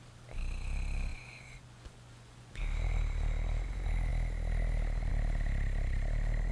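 A man's low, rattling rumble in the throat: a short one about half a second in, then a longer one from about two and a half seconds in that keeps going.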